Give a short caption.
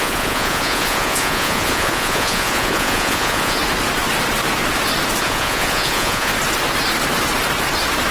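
Steady rain falling on a car's windshield and roof, heard from inside the cabin: an even hiss with scattered small ticks of individual drops.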